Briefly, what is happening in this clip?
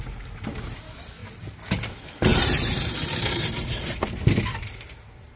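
A door being unlatched and opened by hand.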